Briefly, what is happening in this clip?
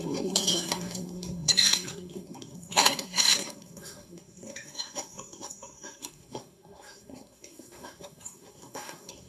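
A man eating fried noodles: chewing, with a spoon and fork scraping and clinking on a plate, a few sharper clinks among them.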